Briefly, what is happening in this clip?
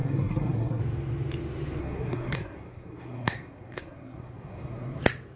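Brass Zippo lighter's hinged lid clinking as it is flipped open and snapped shut.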